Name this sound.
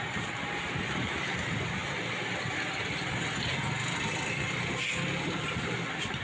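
electrical plug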